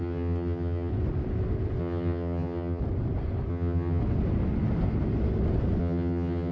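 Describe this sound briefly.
A vehicle engine running steadily while travelling at speed, its pitch shifting a little, with wind rushing over the microphone.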